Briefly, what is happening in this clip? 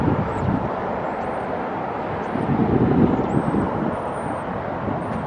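Steady rush of distant highway traffic.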